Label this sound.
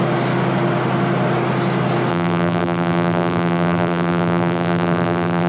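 train engine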